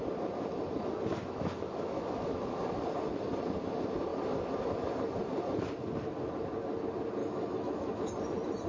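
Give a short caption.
Open trolley train running over old jointed track: a steady rumble of steel wheels on rail, with a few clacks at rail joints.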